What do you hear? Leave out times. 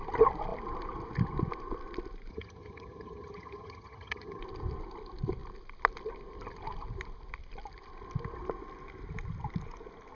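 Underwater water noise picked up by a camera filming while snorkeling over a reef.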